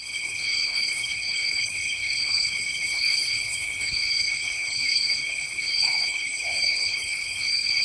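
Night insect chorus: crickets trilling steadily at several high pitches, one of them calling in a short repeated phrase about once a second.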